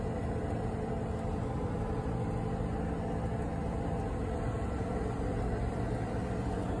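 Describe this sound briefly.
Road vehicle driving, heard from inside: steady engine hum with tyre and road noise.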